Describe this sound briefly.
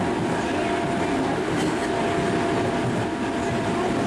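Yokohama Municipal Subway 3000A-series train running at speed, heard from inside the car: a steady loud rumble of wheels on rail, with an occasional clickety-clack from the rail joints.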